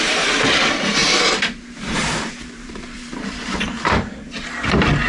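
Items being shifted about on the floor of an under-sink cabinet and its thin floor panel being lifted: rustling and scraping, then a sharp knock about three and a half seconds in and a few more knocks near the end.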